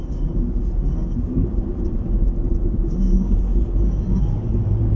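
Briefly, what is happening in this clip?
Steady low rumble of tyre and engine noise heard inside a car's cabin while driving along a highway.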